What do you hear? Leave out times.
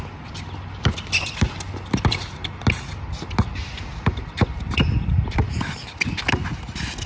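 A basketball being dribbled on a hard court.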